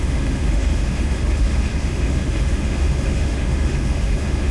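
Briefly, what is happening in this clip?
Steady low hum inside a stopped car's cabin.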